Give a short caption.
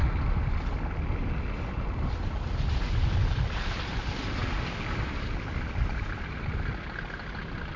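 Car driving on a road.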